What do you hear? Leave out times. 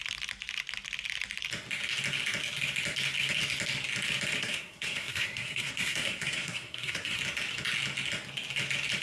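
Steady fast typing on a custom mechanical keyboard: a Hiney Ibis case with polycarbonate plate, Cherry Ergo Clear tactile switches lubed with 105 oil, and XMI keycaps, giving a dense stream of key clacks.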